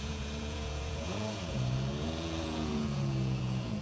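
Citroën DS3 WRC rally car's 1.6-litre turbocharged four-cylinder engine revving at low speed as the car drives past: a quick blip of revs about a second in, then the revs rise and fall again as it pulls away.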